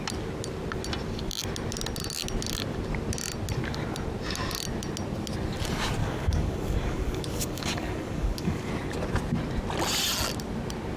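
Spinning fishing reel being cranked to bring in a hooked fish: a steady low whir from the reel's gears with scattered light clicks, and two dull knocks partway through.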